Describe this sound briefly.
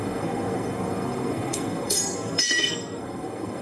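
Hammer striking a chisel held on a hot steel leaf on the anvil, cutting its vein lines.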